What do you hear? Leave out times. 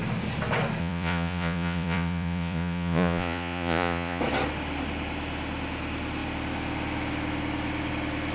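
Backhoe loader's engine running steadily.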